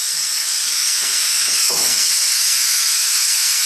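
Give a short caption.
Pneumatic brad nailer driving inch-and-a-quarter brads into pine, about a dozen sharp shots, over a loud steady hiss of compressed air.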